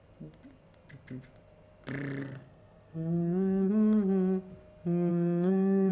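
A man humming a vocal warm-up exercise: two held phrases, each stepping up a note and back down again, starting about three and five seconds in. A short breathy sound comes just before them.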